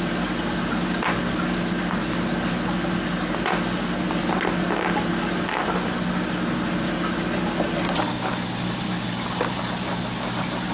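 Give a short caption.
Scattered sharp clicks and taps as a budgie pecks at and knocks plastic game pawns about on a cardboard game board.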